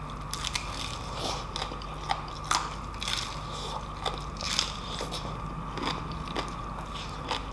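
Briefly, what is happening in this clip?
Biting and chewing of crispy deep-fried pork knuckle skin.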